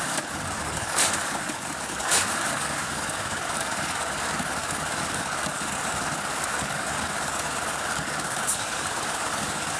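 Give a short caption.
BMW Brutus's vintage BMW V12 aero engine starting.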